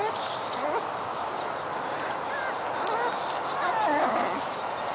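Boxer puppies giving short, scattered whimpering squeaks while they play.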